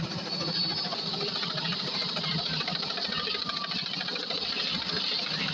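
Light helicopter flying overhead: its two-bladed rotor and engine give a steady, rapid beat.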